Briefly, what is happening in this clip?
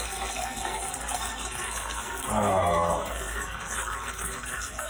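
A cocktail poured from a cocktail shaker into a glass, a steady trickling pour whose tone rises slowly as the glass fills.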